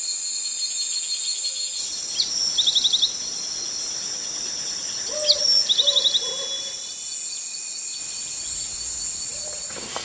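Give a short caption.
Outdoor countryside ambience: insects trilling steadily at a high pitch.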